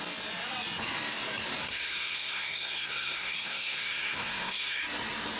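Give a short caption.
Motor-driven grinding wheel running with a wooden knife-handle scale pressed against it, a steady abrasive hiss.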